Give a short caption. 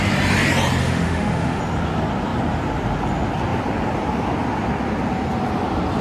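City road traffic passing on a busy street, a steady rumble of cars and engines.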